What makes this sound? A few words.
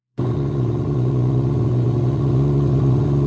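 car exhaust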